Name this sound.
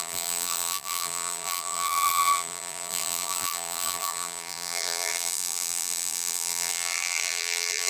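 wood lathe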